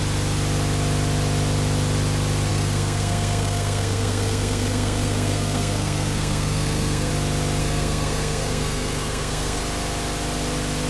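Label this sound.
electrical hum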